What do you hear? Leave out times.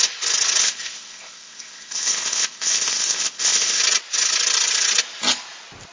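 Hand file rasping across the cutting edge of a twist drill bit in short back-and-forth strokes, sharpening the dull bit.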